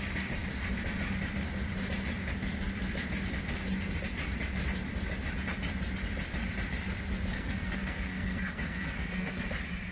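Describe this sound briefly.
Long freight train of covered box wagons rolling past, wheels clattering over the rail joints, with a steady hum and a higher steady ring under the rumble.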